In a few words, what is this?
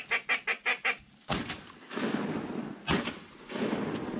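duck call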